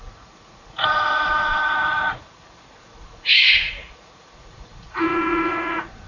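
A horn sounds twice, a long steady blast and then a shorter one. Between them, about three and a half seconds in, comes one short, loud, raspy hiss, typical of a young eagle owl's begging call. A dull low thud follows near the end.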